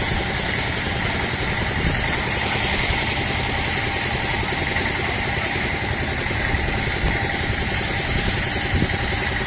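Oil pumping and filtration machinery running with a steady, engine-like low drone while transformer oil is being transferred, with a few soft knocks late on.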